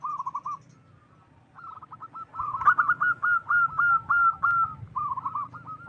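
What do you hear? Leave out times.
Zebra dove (perkutut) cooing: rapid, rippling phrases repeated one after another with short pauses.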